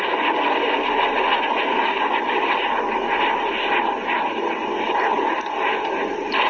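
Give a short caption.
A war-film battle soundtrack played through a computer's small speakers and re-recorded: a dense, steady rush of thin, hissy noise with scattered crackles.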